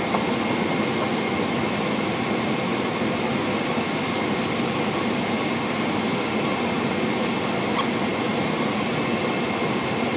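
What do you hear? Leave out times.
Boeing 747-436 with Rolls-Royce RB211-524H turbofans at taxi thrust, heard inside the cabin: a steady rumble and hiss with a thin, high steady whine.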